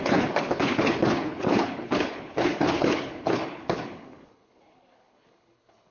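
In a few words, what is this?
percussive hits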